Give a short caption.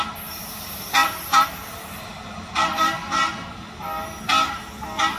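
Air horns on railway track maintenance machines sounding repeatedly.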